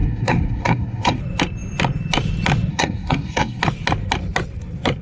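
Wood chisel chopping into a softwood board, a steady run of sharp knocks about three a second as it carves out a curved arch.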